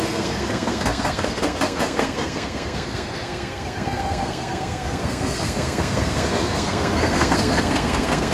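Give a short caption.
CSX freight train's tank cars and covered hoppers rolling steadily through a grade crossing, wheels clicking over the rail joints, with the crossing's WRRS mini bell ringing over the wheel noise.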